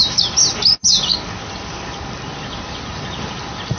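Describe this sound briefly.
Palila calling.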